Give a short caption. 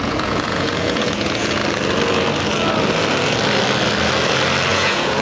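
A pack of flat-track racing motorcycles running hard around a dirt oval, their engine notes rising and falling in pitch as riders throttle on and off through the turns.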